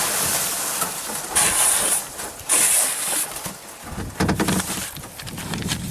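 Kayak pushing through thick pond slush and broken ice: swishing, crunching paddle strokes with scattered clicks of ice. Wind rumbles on the microphone from about four seconds in.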